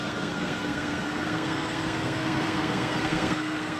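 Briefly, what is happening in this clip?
Electric motor and propeller of a Bixler 3 RC plane, heard from the onboard camera: a steady whine whose pitch steps up and down several times with throttle changes, over a rush of air noise.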